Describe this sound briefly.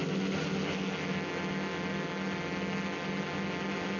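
DJI S900 hexacopter's motors and propellers humming steadily, heard from the camera it carries.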